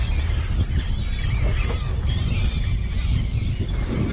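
A flock of seabirds crying over water as they feed on bait, many short wavering calls overlapping, over a heavy, steady rumble of wind buffeting the microphone.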